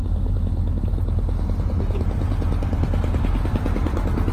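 A boat's engine running steadily, with a fast, even pulse over a deep, constant low drone.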